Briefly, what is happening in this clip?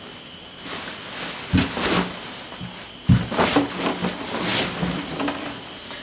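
Printed dress fabric rustling and swishing as a large length of it is handled and folded in two by hand, with a few light knocks in between.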